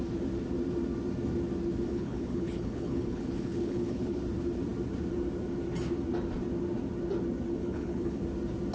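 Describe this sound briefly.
Steady roar of a commercial gas wok burner and the kitchen exhaust hood.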